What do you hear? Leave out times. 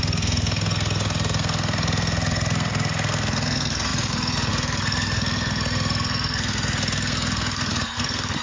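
Jackhammer running continuously with rapid hammering, breaking into rocky ground in a window-well pit where a large rock is in the way.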